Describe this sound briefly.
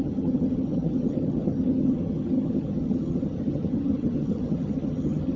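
Steady low rumble of a Delta II rocket in powered ascent, its main engine and six strap-on solid rocket motors burning.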